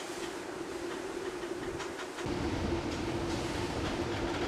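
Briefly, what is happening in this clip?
Steady rush of wind and water at the bow of a large square-rigged sailing ship under way, over a constant low hum.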